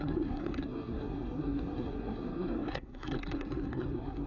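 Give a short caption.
Steady riding noise of a bicycle in motion picked up by a GoPro's microphone: wind rushing and tyres on the road.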